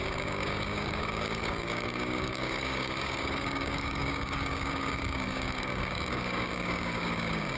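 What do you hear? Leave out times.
Ducati 1199 Panigale's Superquadro V-twin engine running hard on the racetrack. Its pitch climbs slowly as the bike accelerates out of a corner.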